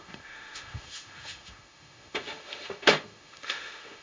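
A sharp clack as a just-removed motorcycle top yoke and mallet are set down on a workbench, followed by scattered lighter knocks and clatters of tools being handled.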